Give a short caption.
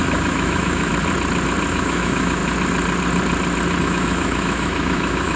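AŽD ZV-01 electric level-crossing bell ringing continuously and steadily, sounding the warning that a train is approaching and the crossing is closed.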